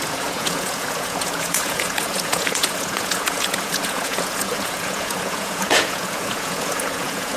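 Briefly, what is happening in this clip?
Hands working a sticky walnut and herb filling into raw lamb and rolling the meat.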